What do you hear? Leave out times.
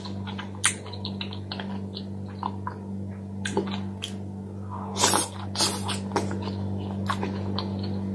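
Close-miked chewing of leafy lettuce salad, soft crunching with scattered short crisp clicks now and then. A steady low hum lies underneath.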